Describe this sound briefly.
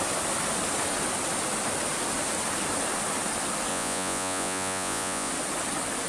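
A stream running over rocks, a steady rush of water with a constant high hiss on top. It slowly grows quieter.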